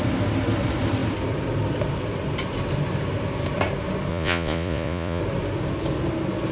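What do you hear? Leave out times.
Commercial kitchen work: a steady background hum with scattered clinks and clatter of dishes and utensils.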